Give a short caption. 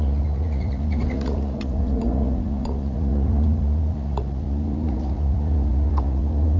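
A steady low motor hum with several pitched tones, swelling and easing. About four sharp clicks sound over it.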